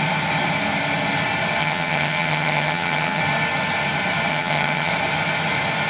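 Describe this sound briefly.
Heat gun running steadily: a constant rush of hot air with a steady fan whine. It is blowing onto the face of a colour CRT to soften the bond under its safety lens and move the air pockets beneath it around.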